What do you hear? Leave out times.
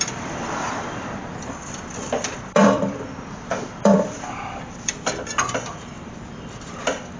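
Scattered clicks, taps and knocks of hand tools and metal parts being handled.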